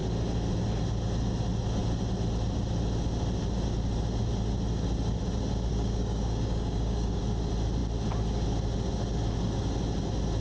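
Cessna 172SP's Lycoming IO-360 four-cylinder engine and propeller droning steadily in flight, a low even hum.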